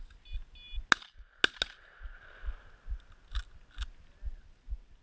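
Shotgun shots at a flushing pheasant: a sharp, loud shot about a second in, two more cracks half a second later in quick succession, then two fainter cracks near the four-second mark.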